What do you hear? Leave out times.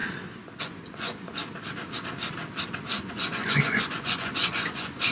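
Pastel pencil scratching on PastelMat pastel paper in short, quick strokes.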